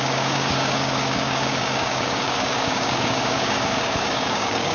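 Supercharged engines of a multi-engine modified pulling tractor idling steadily.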